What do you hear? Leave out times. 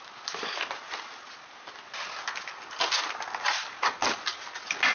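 A cardboard shipping box being opened by hand: flaps pulled open and packaging rustling and crinkling as wrapped glass jars are lifted out, with scattered sharp clicks and taps.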